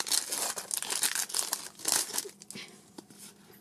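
A foil Pokémon trading-card booster pack being torn open and crinkled in the hands: a dense run of crackles that thins out over the last second or so.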